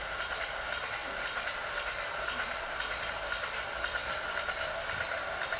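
Leather polishing machine running steadily, its glass roller burnishing a dyed skin: a steady hum with a fast, even mechanical rattle.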